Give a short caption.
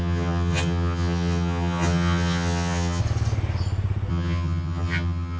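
An engine idling steadily.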